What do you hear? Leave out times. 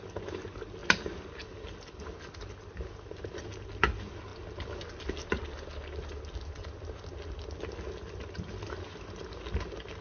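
Thick pork-and-beans stew in a frying pan simmering and bubbling, stirred with a wooden spatula, with a few sharp clicks scattered through. A steady low hum runs underneath.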